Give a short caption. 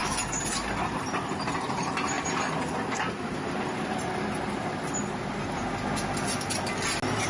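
Small crawler bulldozer at work: its diesel engine running steadily under load, with the steel tracks clanking and squealing and rock scraping under the blade.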